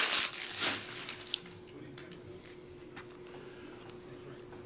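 Foil trading-card pack wrapper crinkling and tearing for about half a second at the start, with a shorter crinkle about half a second in, then soft rustling and light taps as the stack of cards is handled.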